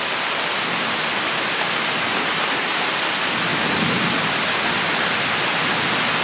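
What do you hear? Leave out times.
Steady rain hiss, with two low rumbles of thunder.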